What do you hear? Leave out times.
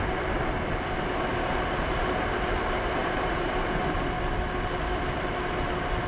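Lyric Graffiti e-bike riding at speed: a steady motor whine over wind buffeting the microphone and tyre noise.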